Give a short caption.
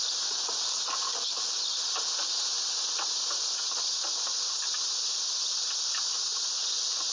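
Great tits feeding at a window bird feeder: faint pecking and scratching among peanuts and sunflower husks, with a few brief louder scuffles.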